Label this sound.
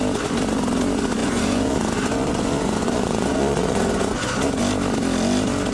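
dirt bike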